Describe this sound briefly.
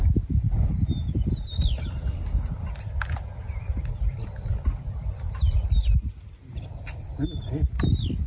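A team of two Belgian mules walking as they pull a horse-drawn plow through garden soil, with hoof steps and scattered knocks and clinks from the harness and plow.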